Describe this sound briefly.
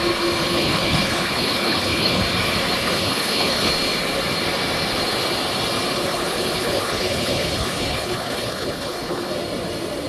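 KLM Airbus A330 jet engines whining steadily at low taxi power as the airliner rolls along the runway, with a held tone over the roar.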